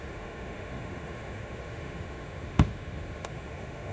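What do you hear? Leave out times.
Steady rush of wind on the microphone by open water.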